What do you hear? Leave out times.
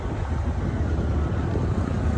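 Road traffic of motor tricycle taxis (TVS auto-rickshaws) and cars passing close: a steady low engine rumble.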